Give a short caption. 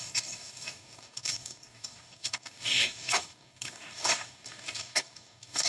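Hands digging and groping through wet mud and dry straw: irregular squelches and crackles, a few of them sharper and louder.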